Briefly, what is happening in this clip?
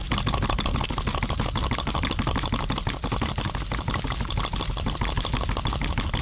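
Small electric motor of a miniature concrete mixer running steadily, turning its drum of wet concrete with a fast, dense clatter of gears.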